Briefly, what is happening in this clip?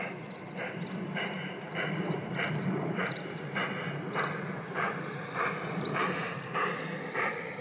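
G-scale garden-railway model steam train rolling slowly past.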